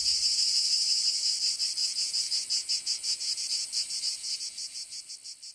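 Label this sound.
insects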